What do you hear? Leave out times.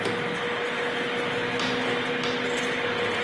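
Scattered light clicks and knocks of hands handling plastic and metal parts inside a car's front end.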